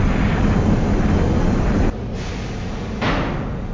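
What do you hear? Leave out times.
Laser cutting machine running while it cuts aluminium sheet: a steady mechanical hum under a broad hiss.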